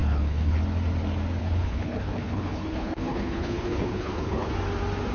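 A car's engine running with a deep low rumble that drops away about two seconds in, then a faint tone that rises slowly, over busy street noise.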